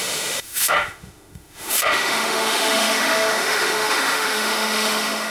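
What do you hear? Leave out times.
A few sharp knife chops through celery onto a wooden chopping board.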